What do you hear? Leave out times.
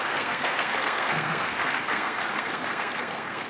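Audience applauding.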